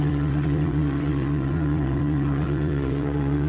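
Engine of a small open motorboat running at a steady, unchanging pitch while the boat is under way.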